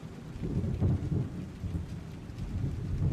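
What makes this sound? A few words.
thunderstorm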